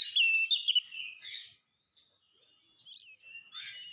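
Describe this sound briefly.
Male oriental magpie-robin (kacer) singing.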